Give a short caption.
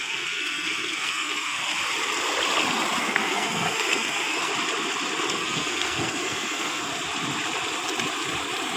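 Steady rushing water noise.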